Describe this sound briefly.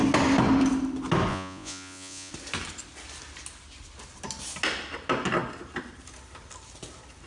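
Hammer striking metal on a car's rear suspension.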